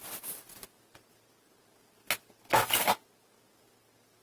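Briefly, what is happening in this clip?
A faint steady hum with a few light clicks.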